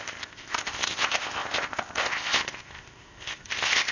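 Pages of a paper sales catalogue being turned and handled, rustling in a few bursts, the loudest near the end.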